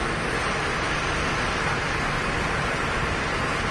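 Steady, even hiss of background noise with nothing else standing out.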